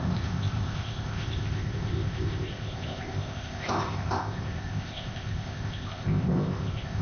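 Steady low rumble of a commercial kitchen's wok range and extraction hood, with two sharp clanks of metal cookware close together about four seconds in and a softer knock near the end.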